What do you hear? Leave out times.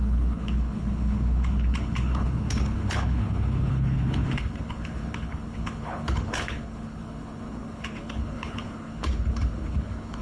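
Computer keyboard typing: scattered keystrokes and short runs of clicks over a steady low hum.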